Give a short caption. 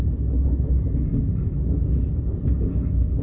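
Steady low rumble of a KTX-Sancheon train running, heard from inside the passenger cabin.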